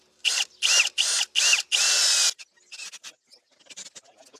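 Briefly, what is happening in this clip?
A handheld power tool run in about eight short, loud bursts with a whine, the last one longer.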